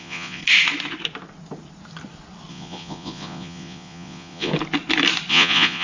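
Handling of a plastic soda bottle: a click and a short hiss in the first second, a quiet stretch while it is drunk from, then a run of small clicks and plastic crackles near the end as the cap is screwed back on.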